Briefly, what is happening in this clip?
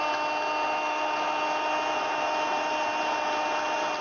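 Football radio commentator's drawn-out goal cry, one note held steadily without a break, over a cheering stadium crowd.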